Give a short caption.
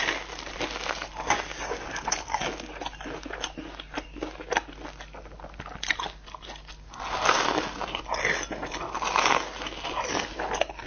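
Close-miked biting and chewing of a crumb-coated twisted bread stick: crisp crunches and crumbly crackling, with several louder bites among steady chewing.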